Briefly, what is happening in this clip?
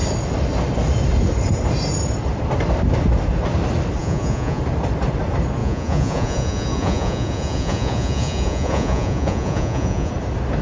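Freight train of double-stack container cars and piggyback trailer flatcars rolling across a steel truss bridge: a steady rumble of wheels on rail with high-pitched wheel squeals coming and going several times.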